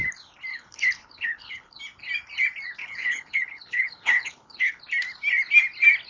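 Young ducklings peeping: a steady stream of short, high, falling peeps, several a second, from more than one bird, getting busier and louder near the end.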